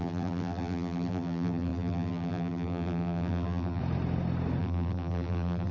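Tractor engine idling steadily, a low even hum.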